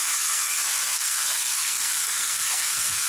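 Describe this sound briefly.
Potato fries deep-frying in hot shortening in a skillet: a steady, even sizzle.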